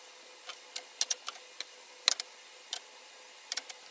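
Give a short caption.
Ripped plywood strips clacking and knocking against one another and the bench top as they are handled and laid out: a string of irregular, sharp wooden clicks.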